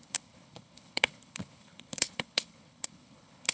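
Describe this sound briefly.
Open fire crackling, with many irregular sharp pops over a soft low rumble of flames.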